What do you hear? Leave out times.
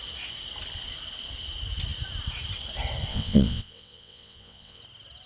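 Night insects trilling steadily in high, even tones.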